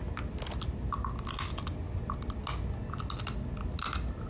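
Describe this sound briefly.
A person biting and chewing food from a seafood boil.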